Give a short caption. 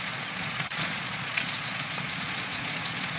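Brown-throated sunbird giving its 'wiceh' call.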